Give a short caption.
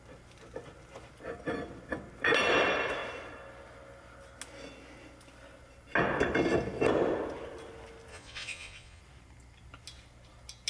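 Steel axle shaft and its flange being worked into a truck's rear wheel hub.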